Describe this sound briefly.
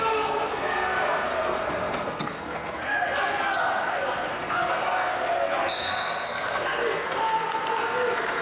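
Live basketball game sound in a large arena.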